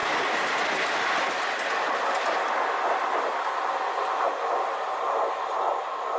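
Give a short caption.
Express train's passenger coaches passing close by at speed: a loud, steady rush of wheels on the rails.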